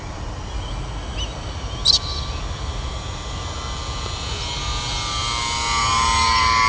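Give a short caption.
Small electric motor and propeller of a radio-controlled foam slow-flier whining as the plane flies, its pitch rising and falling as it passes and changes throttle.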